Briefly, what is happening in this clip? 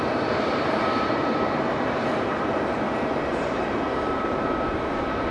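Boeing 777-300ER's GE90-115B turbofan engines running steadily at taxi power, a loud roar with a steady high whine.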